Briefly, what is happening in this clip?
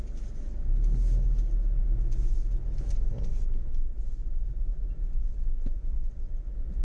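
Car driving slowly over a grassy track: a steady low rumble of engine and tyres.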